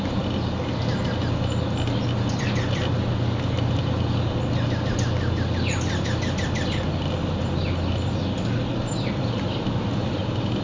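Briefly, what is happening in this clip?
Small songbirds chirping.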